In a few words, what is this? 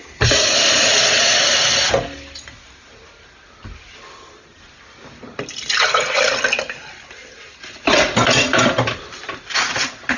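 water tap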